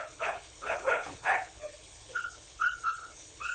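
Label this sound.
dog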